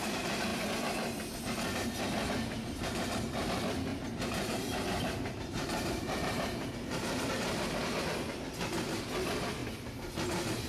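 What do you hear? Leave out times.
Double-stack intermodal well cars rolling past with a continuous loud clatter of steel wheels, pounding rhythmically as they cross a railroad diamond crossing.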